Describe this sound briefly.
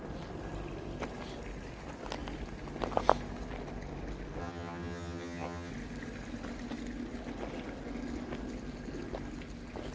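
Shallow creek trickling over rocks.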